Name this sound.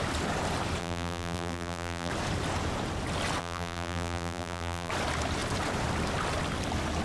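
ocean waves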